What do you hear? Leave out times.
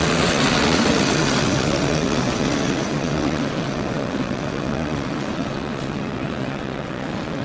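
Electric low-floor street trams rolling past close by on street track.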